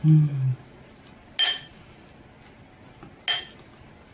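A metal teaspoon clinks against a plate three times as pudding is scooped and eaten, each clink sharp with a brief ring; the first, about one and a half seconds in, is the loudest. A short low hummed "mm" comes just before it.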